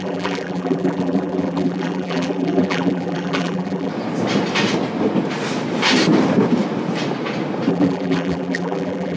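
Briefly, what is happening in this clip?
JR Kyushu 303 series electric train heard from inside its motor car, slowing into a station.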